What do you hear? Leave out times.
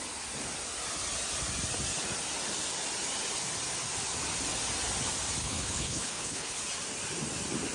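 Self-serve car wash pressure wand spraying water.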